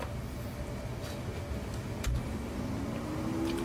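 A front door shuts with one sharp thump a little over two seconds in, over a steady low outdoor rumble. Right after it a low hum rises in pitch and then holds steady.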